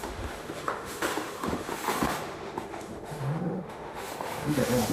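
Handling of a large stiff sheet from a dirt bike graphics kit: soft rustling and a few light taps and clicks as it is turned over, with low murmuring near the end.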